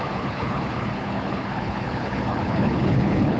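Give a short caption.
Heavy rain falling steadily during a thunderstorm.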